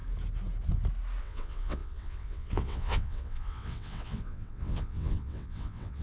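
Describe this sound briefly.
Paintbrush scrubbing paint onto the textured surface of an electrical box in repeated rubbing strokes, with scattered sharp knocks and clicks of handling.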